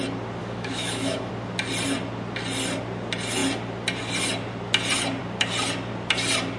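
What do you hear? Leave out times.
Flat hand file rasping back and forth across the steel claw tip of a hammer, about ten even strokes, dressing down the edge of the claw. A steady low hum runs underneath.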